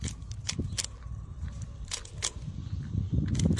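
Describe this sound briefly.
3x3 Rubik's cube being turned fast while it is solved: a quick, uneven run of sharp plastic clicks as the layers snap round.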